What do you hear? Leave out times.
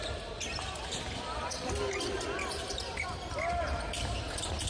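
Basketballs bouncing repeatedly on a hardwood court, with sharp impacts throughout. The thuds echo in a large arena, and players' voices call out in the background.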